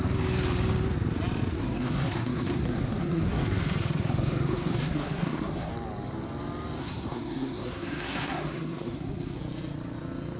Soundscapes > Other
Supermoto Polish Championship - May 2025 - vol.7 - Racing Circuit "Slomczyn"
Recorded on TASCAM - DR-05X; Field recording on the Slomczyn racetrack near Warsaw, PL; Supermoto Championship. I got closed for this recording, near the racetrack entrance to take the sound in, you can hear it moving right to left.
moto, engine, warszawa, tor, supermoto, motocross, smolczyn, motor, motorbike, racetrack, race, motorcycle